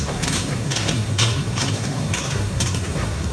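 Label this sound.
clicks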